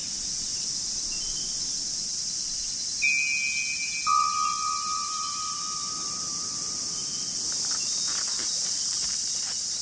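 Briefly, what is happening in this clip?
Steady high-pitched drone of an insect chorus in woodland.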